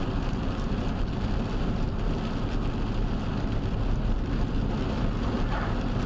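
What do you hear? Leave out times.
Steady heavy rain on a vehicle, over a constant low rumble of road and engine noise.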